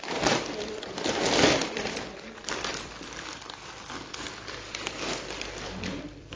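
Plastic courier mailer bag crinkling and rustling as it is opened by hand and a T-shirt in a plastic sleeve is pulled out of it. The crinkling is loudest about a second in.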